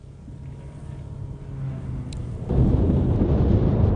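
Wind buffeting the camera microphone outdoors, a low rumble that swells gradually and jumps louder about two-thirds of the way in, over a faint steady low hum.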